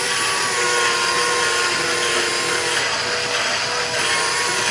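Small electric motor of a custom RC roll-off truck's hoist whining steadily as it tilts the container down. The whine changes about three seconds in, and a higher whine comes back briefly near the end.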